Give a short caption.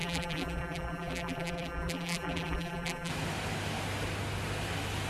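Steady rushing air noise with a low motor hum underneath: a motor-driven fan running.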